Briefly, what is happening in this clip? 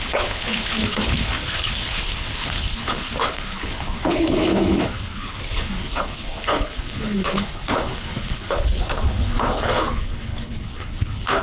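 Food sizzling in a frying pan over a wood fire, with a metal spoon scraping and clicking against the pan as it is stirred at irregular intervals.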